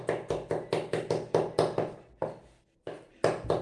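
Cleaver chopping garlic on a chopping board: a quick run of sharp knocks, about four a second, with a short pause near the middle.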